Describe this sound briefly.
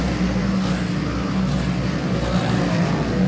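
Race car engines running at speed, a steady drone without let-up.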